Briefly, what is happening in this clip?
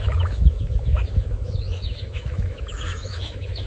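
A brood of Muscovy ducklings peeping: many short, high, falling peeps overlapping one another, over a low rumble.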